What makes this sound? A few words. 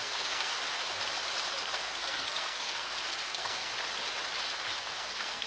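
applause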